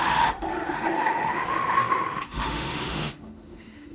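Rottweiler growling in long, drawn-out vocal protests with its mouth open while its paw is held for a nail trim. The sound comes in three long stretches, breaking briefly about half a second and two and a half seconds in, and dies away after about three seconds.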